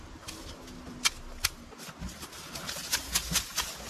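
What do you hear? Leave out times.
Garden hand tools cutting and snapping plant stems.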